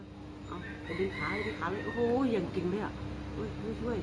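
Voices, with a drawn-out pitched call between about one and three seconds in, over a steady low hum.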